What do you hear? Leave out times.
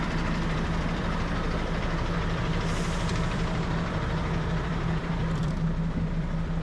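Steady drone of parked lorries' engines running at a truck stop.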